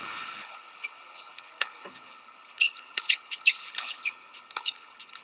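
Pickleball paddles striking the plastic ball in a rally: a series of sharp pops, coming in quick succession in a fast exchange about three to four seconds in. A steady background hiss stops about half a second in.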